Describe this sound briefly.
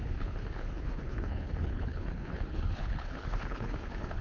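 Steady rain falling on an umbrella held overhead and on the wet walkway, with a constant low rumble under it.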